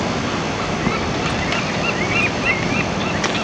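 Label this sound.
gull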